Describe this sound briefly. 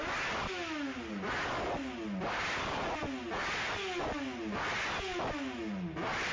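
Yamaha FZ6's 600 cc inline-four revved repeatedly while stationary, through an exhaust with its dB killer removed. Each throttle blip rises sharply in pitch and falls back.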